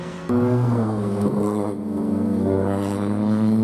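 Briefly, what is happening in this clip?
Small rally hatchback's engine driven hard around a tight slalom: the revs climb on each acceleration and fall sharply as the driver lifts off for the next turn, several times over.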